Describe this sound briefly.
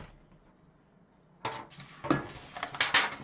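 A large kitchen knife knocking and scraping as a papaya is cut open: a few separate sharp taps.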